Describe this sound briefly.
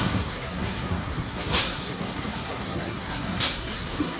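Steam-locomotive sound for a GWR 57XX 0-6-0 pannier tank.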